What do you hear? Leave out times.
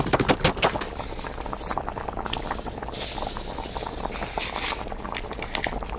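Kitchen handling sounds.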